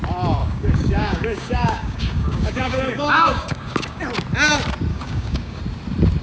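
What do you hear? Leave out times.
Tennis being played on a hard court: sharp racket-on-ball strikes and ball bounces with scuffing, running footsteps, among scattered voices of the players.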